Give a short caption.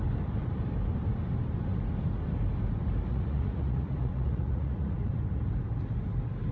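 Steady road and engine noise heard inside a car cruising at highway speed, mostly a low rumble.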